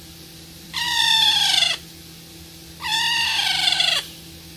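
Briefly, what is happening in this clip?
A green parakeet calling over and over.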